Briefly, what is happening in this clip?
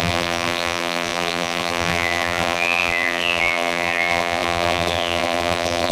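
Songbirds chirping and whistling in quick rising and falling notes over a steady rumble that grows slightly louder as a distant 2M62U diesel locomotive hauling a train approaches.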